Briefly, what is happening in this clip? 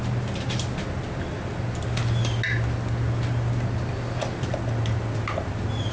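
Scattered light clicks and taps from handling plastic zip ties and small hand tools, over a steady low hum.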